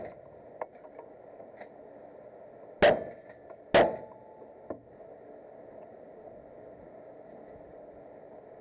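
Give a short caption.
A string of fourteen gunshots from a shooter working through a stage.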